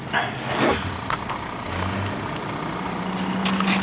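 A steady low engine hum that grows slowly louder over the last two seconds, with a single click about a second in.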